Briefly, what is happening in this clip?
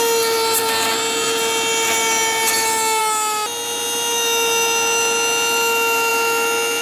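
Table-mounted wood router running at high speed with a steady whine while an oak frame piece is fed past a new bit to cut a groove for a plywood panel.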